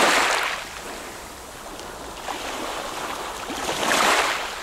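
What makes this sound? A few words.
pool water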